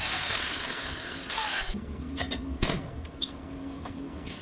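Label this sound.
angle grinder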